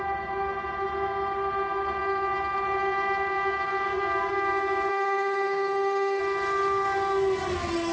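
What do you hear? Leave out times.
WAP-7 electric locomotive's horn sounding one long, shrill, unbroken blast as the train approaches.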